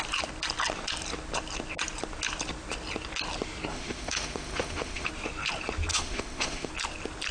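Close-miked chewing of a mouthful of kimbap: a run of irregular soft clicks and smacks from the mouth, two or three a second.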